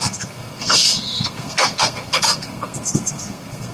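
A short sniff about a second in, then four quick clicks at a computer desk, faint.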